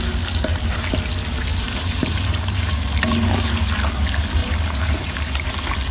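Diced kidney fat sizzling steadily as it renders down in a steel pot, with a wooden spoon stirring the cubes and a few faint knocks against the pot. A steady low rumble runs underneath.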